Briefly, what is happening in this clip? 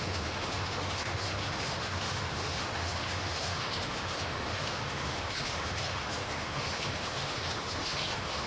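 Steady rain falling on a wet walkway, many small drops splashing into shallow puddles.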